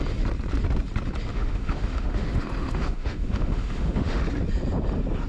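Mountain bike riding a dirt trail: wind rushing over the on-bike camera's microphone, with a deep rumble from the tyres on the dirt and frequent clicks and knocks of the bike rattling over the bumps.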